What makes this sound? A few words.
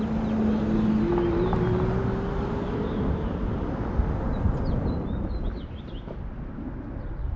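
scooter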